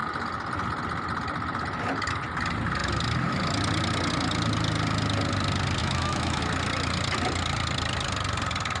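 Massey Ferguson 1035 DI tractor's diesel engine running hard under load, pulling on a tow chain. It grows louder, with a heavier low throb, about two and a half seconds in.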